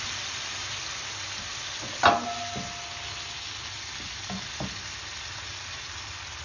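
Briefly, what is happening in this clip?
Chicken pieces, mushrooms and onion sizzling in soy sauce in a nonstick frying pan, the sizzle easing slowly.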